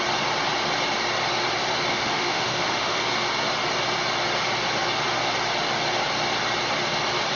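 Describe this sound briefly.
Small benchtop disc sander running steadily, a continuous whir, while small plastic slider pieces are held against its sanding disc to shape them.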